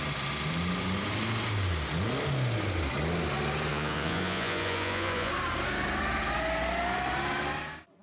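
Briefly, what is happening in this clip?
Lada 2101 rally car's engine: idling steadily.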